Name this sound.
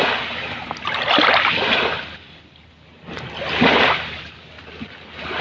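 waves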